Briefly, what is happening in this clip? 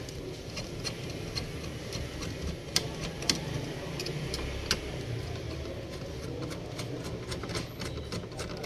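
Screwdriver working the CPU heatsink's retaining screws on an all-in-one PC's motherboard: scattered small metal clicks and ticks.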